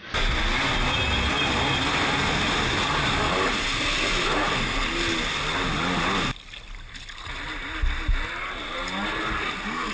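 1993 Kawasaki 750SX stand-up jet ski's two-stroke twin engine running at speed, its pitch rising and falling, over water spray and wind buffeting the helmet camera. About two-thirds through the sound drops off abruptly and comes back quieter, with two heavy thumps a second or so later.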